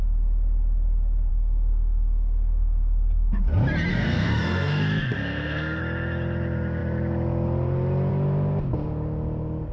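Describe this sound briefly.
A 2018 Chevrolet Camaro SS's 6.2-litre V8 idles steadily.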